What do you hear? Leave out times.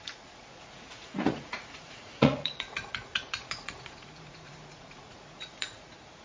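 A wire whisk clinking against a small glass bowl as it beats raw eggs, in quick runs of light ticks.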